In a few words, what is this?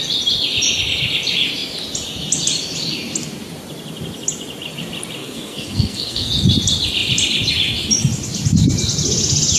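birds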